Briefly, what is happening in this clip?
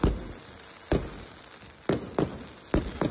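Aerial fireworks going off: dozens of sharp bangs at irregular intervals, some in quick clusters, over a steady hiss.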